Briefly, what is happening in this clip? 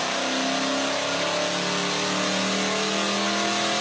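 Ford Mustang GT's 4.6-litre V8 at full throttle on a chassis dyno, loud, its revs climbing slowly and steadily through one long pull.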